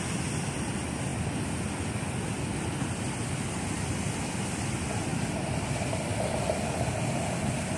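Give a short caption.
Steady rushing noise, muffled by the phone lying against clothing.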